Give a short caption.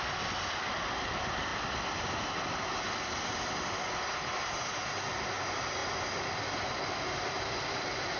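Airbus Voyager KC3 tanker's twin Rolls-Royce Trent 700 turbofans running at taxi power as the aircraft taxis: a steady jet whine with several high held tones over a constant rush.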